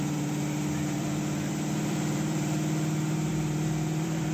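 Car engine running steadily on a chassis dyno, with no rise in revs. It is on a botched tune that the owner says runs a very rich 10:1 air-fuel ratio.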